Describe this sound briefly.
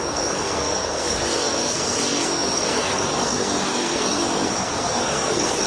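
Convair 580's Allison turboprop engines running as the airliner taxis, a loud steady turbine whine with a high tone over the thrum of the propellers.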